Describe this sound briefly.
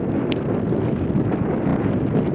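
Wind buffeting the camera microphone: a loud, low, gusting rumble, with a few faint sharp ticks in it.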